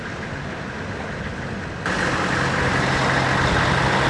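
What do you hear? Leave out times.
Diesel trucks and earthmoving machinery running.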